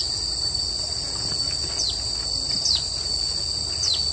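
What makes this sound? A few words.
insects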